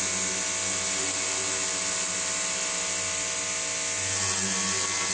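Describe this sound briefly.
Pressure washer running steadily, its motor humming under the loud hiss of the high-pressure water jet spraying onto seatbelt webbing.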